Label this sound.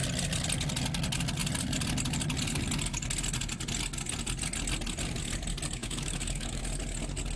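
boat engine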